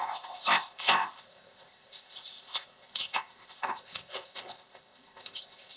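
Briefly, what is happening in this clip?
Paper strips being folded and woven by hand on a wooden desk.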